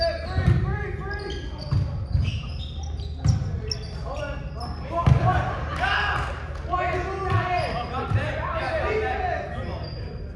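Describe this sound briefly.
Volleyball being struck and bouncing on a hardwood gym floor, sharp slaps ringing through a large hall.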